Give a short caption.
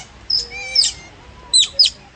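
A group of Asian small-clawed otters chirping and squeaking.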